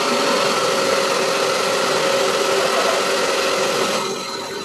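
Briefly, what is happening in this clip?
Handheld hair dryer running, a steady motor whir and rush of air as hair is blow-dried over a round brush.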